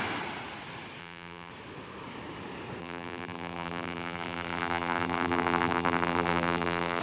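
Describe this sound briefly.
Sea waves in strong surf breaking and washing up a sandy beach. Three louder breakers swell and fade.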